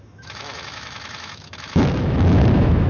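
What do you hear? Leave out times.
Implosion of a concrete cooling tower.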